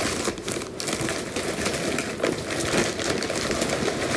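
Packaging crinkling and rustling as balls of yarn are handled and rummaged through, with many small sharp crackles.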